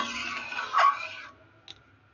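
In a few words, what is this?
stirring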